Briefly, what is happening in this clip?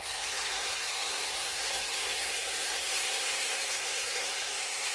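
RC model M41 Bulldog tank driving: its gear motors and tracks make a steady grinding rasp.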